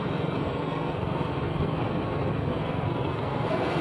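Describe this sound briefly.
Small motorcycle engine running steadily while riding along a road, mixed with a steady rush of wind and road noise.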